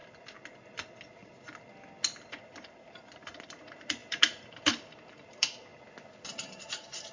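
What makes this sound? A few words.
metal parts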